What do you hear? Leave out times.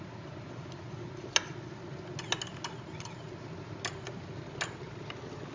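Glass electric kettle heating water.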